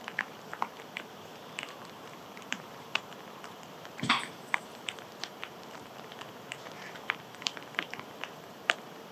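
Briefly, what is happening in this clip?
A small animal eating seed close to the microphone.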